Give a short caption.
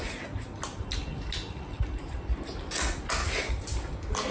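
Close-up eating sounds: wet mouth smacks and chewing.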